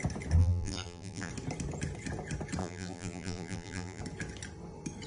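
Fork beating eggs in a bowl: rapid clicking of the tines against the bowl, with one low thump about half a second in.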